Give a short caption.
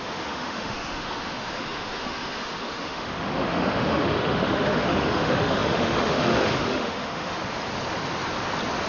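Mountain stream rushing over boulders and small cascades, a steady wash of water noise.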